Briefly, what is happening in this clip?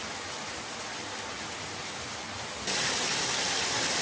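Bigăr waterfall and its creek, running thin after a long drought, with water splashing and rushing in a steady hiss.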